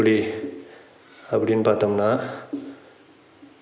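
A man speaking in two short stretches with a pause between, over a faint, steady, high-pitched tone in the background.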